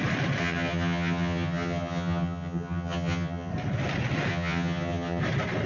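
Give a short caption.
Dark sauce boiling in a frying pan, a steady bubbling, as dried pancit bato noodles are dropped into it, with a few light clicks.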